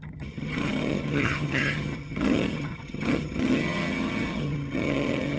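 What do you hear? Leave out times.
Kawasaki KX450F motocross bike's single-cylinder four-stroke engine revving up and down and running.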